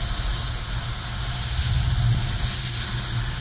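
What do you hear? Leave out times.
Wind rushing over the microphone of a paraglider pilot's camera in flight: a steady low rumble of buffeting, with a high airflow hiss that swells and fades a few times.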